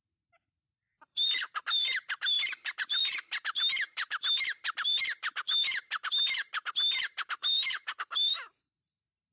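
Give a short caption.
Female grey francolin calling.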